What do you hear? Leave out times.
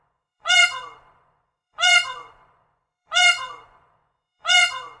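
Peacock calling.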